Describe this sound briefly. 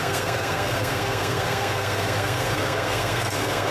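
Steady low mechanical rumble.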